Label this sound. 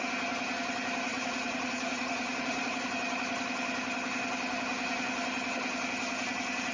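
air compressor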